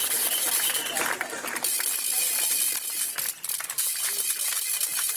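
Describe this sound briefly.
A small group of spectators clapping steadily and continuously.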